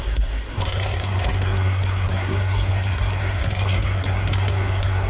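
A steady low hum with evenly spaced overtones sets in about half a second in, with scattered faint high clicks over it; before it there is only a faint low rumble and a single click.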